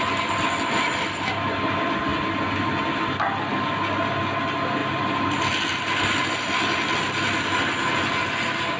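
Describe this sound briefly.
Bandsaw running and cutting through a softwood board: a steady machine whine under the rasp of the blade in the wood, which grows louder and fades back as the board is fed.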